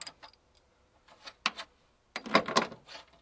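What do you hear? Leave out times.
Scattered clicks and clatter of a hand socket ratchet and metal bracket bolts being undone.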